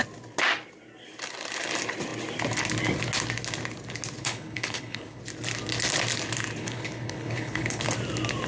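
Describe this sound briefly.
Plastic bag of frozen breaded chicken strips crinkling and rustling irregularly as it is handled and pulled at to get it open.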